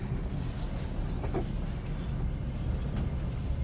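Steady low rumble of a moving passenger train, heard from inside a sleeping carriage.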